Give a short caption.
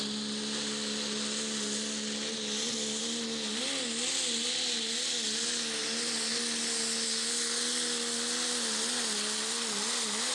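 Turbocharged diesel engine of a Pro Stock Diesel pulling truck at full throttle under the load of a pulling sled, holding a steady high pitch over the hiss of the turbo and spinning tyres.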